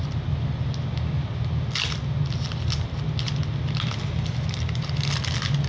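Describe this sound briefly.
Foil wrapper of a Pokémon TCG booster pack crinkling and tearing as it is opened: scattered crackles and snaps.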